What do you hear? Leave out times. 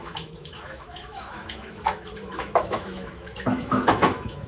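Oil faintly sizzling in a kadai, with scattered irregular pops and crackles: a tempering of mustard seeds, urad dal, curry leaves and green chillies frying in hot oil.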